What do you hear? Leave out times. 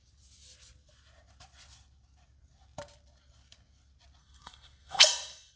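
Foam sponges loaded with green cleaning paste and Comet powder being squeezed. First scattered soft squeezes.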